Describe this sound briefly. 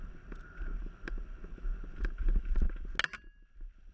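Wind buffeting a bike-mounted action camera's microphone, over the rumble of mountain bike tyres on a dirt singletrack and a steady rattle of clicks and knocks from the bike over rough ground.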